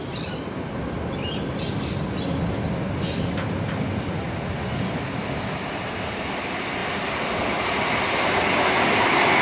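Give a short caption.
Electric suburban train running in on the rails.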